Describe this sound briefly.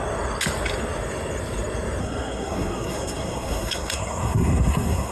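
Steady chirring of night insects.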